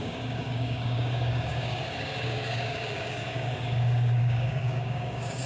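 Hydro-jetter (high-pressure water jetting machine) running: a steady low machine hum that swells louder about three and a half seconds in.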